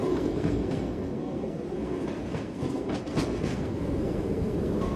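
Passenger train running along the tracks, a steady rumble with a few clacks of the wheels over the rails about three seconds in.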